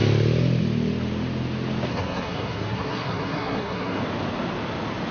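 A motor vehicle's engine passing close by, loudest about half a second in and fading away over the next couple of seconds, leaving a steady street background.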